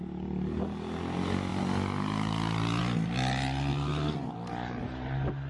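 A motor vehicle engine running and revving: its pitch climbs, drops suddenly about two and a half seconds in, then holds steady, over a haze of road or wind noise. A sharp click right at the start.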